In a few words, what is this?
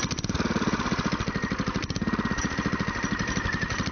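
go-kart engine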